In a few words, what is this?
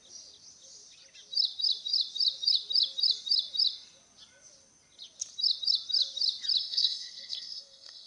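bird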